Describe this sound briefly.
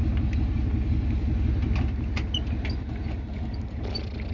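A motor vehicle driving: a steady low road-and-engine rumble with scattered light rattling and clicking, like loose keys or items jangling.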